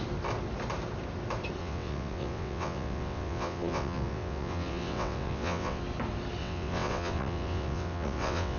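Irregular light clicks and crackles, roughly one or two a second, as thin engineered reflector material is pressed by fingertip into the groove of a ceiling light fixture's metal extrusion.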